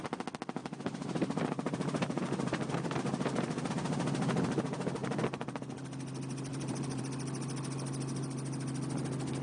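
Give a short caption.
Light helicopter in flight, heard inside the cabin: the engine and rotor give a steady drone under a constant rush of air.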